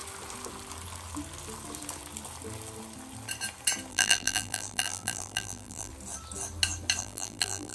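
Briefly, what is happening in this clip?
Beaten egg sizzling in a hot nonstick frying pan as an omelette cooks.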